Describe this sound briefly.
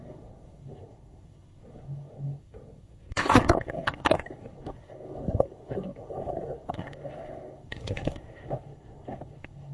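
Underwater sound heard through a camera housing while diving.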